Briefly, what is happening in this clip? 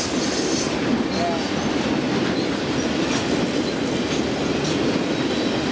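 Intermodal freight train of trailers on flatcars rolling past close by.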